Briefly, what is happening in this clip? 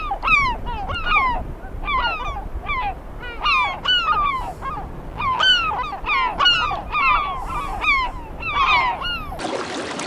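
A gull calling.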